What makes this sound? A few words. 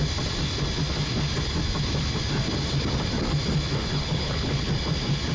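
steam locomotive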